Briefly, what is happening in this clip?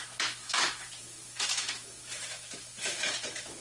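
Clicks and knocks of plastic being handled: a plastic mixing cup and a plastic gallon jug of distilled water picked up and turned over on the bench.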